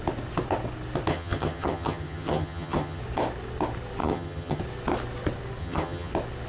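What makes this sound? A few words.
clicking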